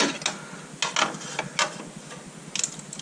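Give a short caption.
Pry bar clicking and knocking against a Buick 3.8 V6's lower intake manifold as it is pried and wiggled.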